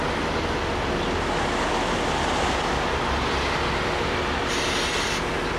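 Zillertalbahn diesel railcar idling at a standstill, a steady engine rumble with a low throb. A short hiss cuts in and out about five seconds in.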